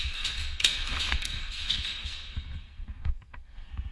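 A rapid stream of sharp taps and clatter for about three seconds, typical of airsoft fire with BBs striking an OSB plywood barricade, then a few scattered single hits near the end.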